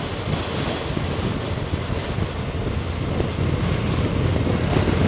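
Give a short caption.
A motorcycle cruising steadily, with wind rushing over the microphone and the engine and road noise underneath.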